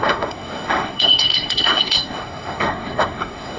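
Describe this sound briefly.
Small metal washers and spacers clinking against each other and the Solex 2200 moped engine's cylinder head as they are handled and set in place: scattered light metallic clicks.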